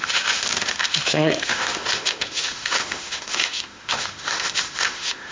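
Sheet of kami origami paper rustling and crackling as its flaps are folded down and creased flat by hand: a quick, uneven run of small crackles, with a brief lull about three and a half seconds in.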